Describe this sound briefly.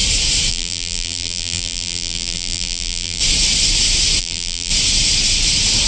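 A dense chorus of cicadas: a steady, high, rapidly pulsing buzz.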